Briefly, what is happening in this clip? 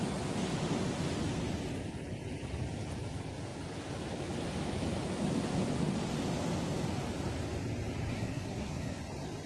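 Sea surf.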